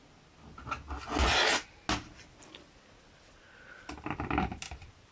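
A plastic Škoda Superb hubcap being handled on a wooden floor: a scraping rustle and a sharp knock about one and a half seconds in as it is turned over, then a run of light rubbing and tapping as a hand moves over its back.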